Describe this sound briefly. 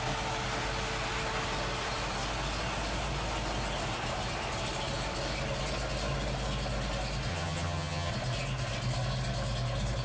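A 1968 Chevelle's big-block 396 V8 idling steadily, with a deep, even exhaust rumble.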